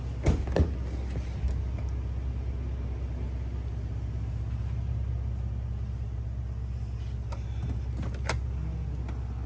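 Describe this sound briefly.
Twin-turbo 3.5 EcoBoost V6 of a Lincoln Navigator idling with a steady low hum, heard through an open door.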